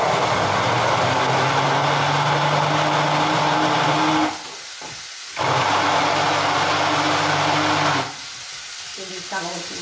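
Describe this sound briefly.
Electric blender puréeing artichoke stems with vegetable broth.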